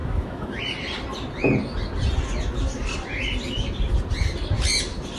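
Small parrots calling: a string of short chirps that rise and fall in pitch, with a louder, harsher squawk about four and a half seconds in.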